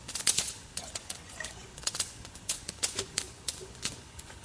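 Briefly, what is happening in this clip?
Small wood campfire of split kindling crackling.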